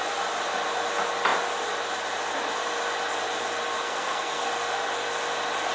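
Electric honey extractor running with a steady motor hum and whirr, with one short knock about a second in.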